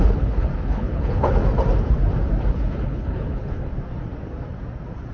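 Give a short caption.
A Chicago 'L' elevated train crossing a steel truss bridge.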